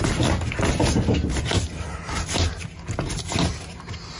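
Brass Caleffi automatic air vent being screwed by a gloved hand into the 1/8-inch tapping of a cast-iron Taco air scoop. Scattered short scrapes and small clicks come at irregular intervals as the threads turn.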